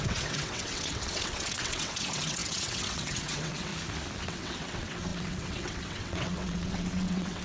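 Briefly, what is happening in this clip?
Steady rain falling on wet pavement and surrounding surfaces, as a continuous hiss dotted with many small drop impacts.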